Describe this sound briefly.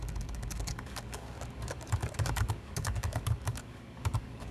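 Typing on a computer keyboard: a fast, continuous run of key clicks with short uneven pauses, the keystrokes landing with a soft low thud.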